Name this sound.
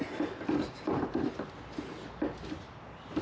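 hammer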